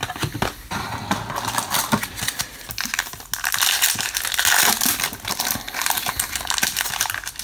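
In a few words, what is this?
card pack wrapper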